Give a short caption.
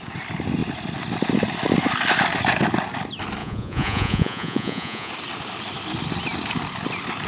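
DeeRC 300E RC car's electric motor whining and its tyres skidding on loose dirt as it drives fast around the field, getting louder several times as it comes closer.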